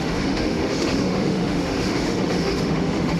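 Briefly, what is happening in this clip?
Vietnam Railways SE3 diesel-hauled passenger train passing close by.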